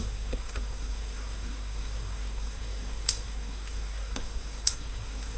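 Scattered small metal clicks from a freshly picked Abloy Easy disc-detainer cylinder lock and its pick being handled: a few faint ticks in the first second, then two sharper clicks a little past halfway and near the end.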